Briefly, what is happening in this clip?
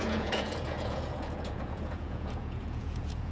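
Pickup truck engine running steadily at idle, with a few sharp knocks and clunks as a vending machine is handled beside it.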